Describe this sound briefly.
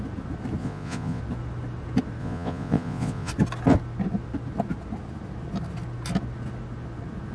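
Hands handling a metal avionics box and undoing its screws with a screwdriver: scattered sharp clicks and knocks of metal parts, screws and tools set down on a wooden table.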